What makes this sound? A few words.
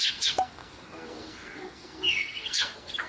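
drone, birds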